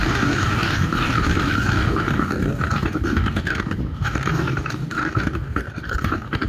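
Small motorcycle riding along a road: its engine runs under heavy wind buffeting on the microphone, and the sound gets quieter and choppier near the end as the bike eases off.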